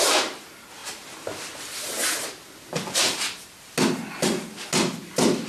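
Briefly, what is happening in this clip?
Fists striking the padded targets of a wall-mounted Wing Chun training dummy, a cross between a wall bag and a wooden dummy. The knocks come in several runs of quick chain punches with short pauses between them.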